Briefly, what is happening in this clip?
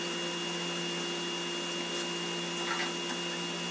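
A steady hum with a faint high whine over a low hiss, and a few faint clicks.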